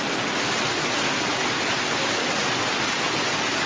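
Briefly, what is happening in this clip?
Steady rush of running water pouring through a hatchery trough crowded with fish.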